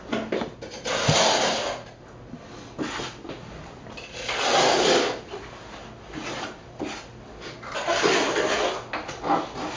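A trowel scraping thinset mortar, scooping it from a bucket and working it onto the concrete slab, in three long scrapes with small knocks and clicks between them.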